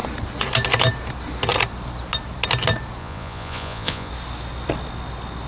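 Several sharp clicks and knocks in the first three seconds as an ammunition box and gear are handled on a wooden shooting bench. Behind them, crickets chirr steadily at a high pitch.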